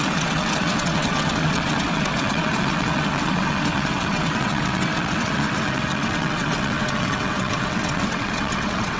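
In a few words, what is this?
tractor engine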